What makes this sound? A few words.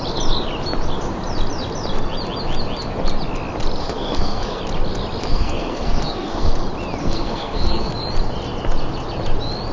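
footsteps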